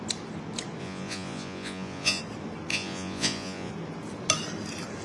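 Metal spoons clinking against a ceramic bowl while food is stirred and scooped: about eight sharp clinks at uneven intervals, one of them longer about four seconds in.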